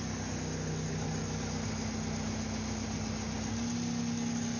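Skid steer engine running steadily while its forks hold and lift one side of a bulldozer, the engine working under load; its note shifts slightly about three and a half seconds in.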